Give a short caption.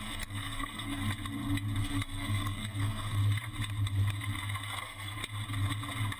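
Renault Twingo R1 rally car's engine heard from inside the cabin, running hard at high revs on a special stage, the note rising and falling with throttle and gear changes, with a few brief drops where the driver lifts or shifts.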